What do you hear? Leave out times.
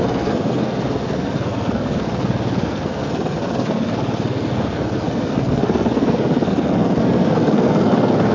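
Large five-bladed military helicopter hovering close by: steady rotor and turbine noise that swells and eases slowly, with a faint high whine above it.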